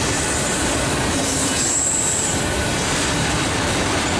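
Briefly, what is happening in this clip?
BNSF freight train of autorack cars rolling past close by: a steady, loud rumble and rattle of wheels on rail, with a few brief, faint, high wheel squeals.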